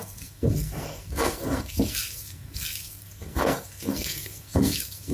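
Hands squeezing and turning cubes of raw lamb liver, wet with vinegar and spices, on a plate: faint, irregular wet squelches.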